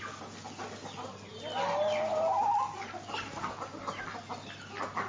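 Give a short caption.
Chickens clucking.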